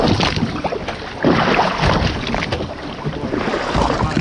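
Wind buffeting the microphone on an open boat, in irregular gusts, with water noise around the hull.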